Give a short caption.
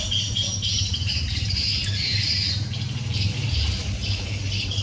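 Insects chirring steadily in dense high pulses, crickets or cicadas.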